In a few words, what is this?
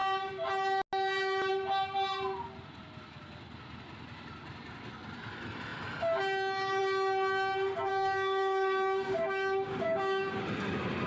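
train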